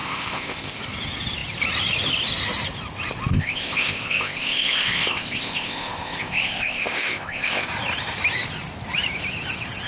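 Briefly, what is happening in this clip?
Electric motors and gears of two radio-controlled rock crawlers, an Axial Wraith and an Axial SCX10, whining as they drive through mud, the high pitch wavering up and down.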